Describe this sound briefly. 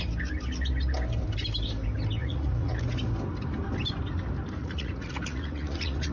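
Budgerigars singing and calling: a continual chatter of short squawks, chirps and warbling notes.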